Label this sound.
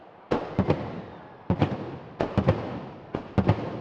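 fireworks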